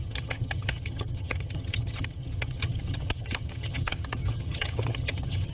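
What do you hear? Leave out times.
Wood fire burning: logs crackling and popping in irregular sharp snaps over a steady low rumble of the flames.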